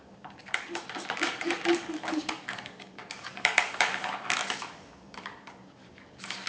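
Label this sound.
plastic packaging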